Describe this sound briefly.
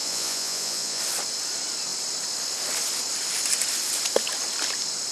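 Steady high-pitched insect chorus.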